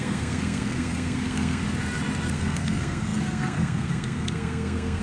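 A steady low mechanical hum with a few faint ticks about two seconds in.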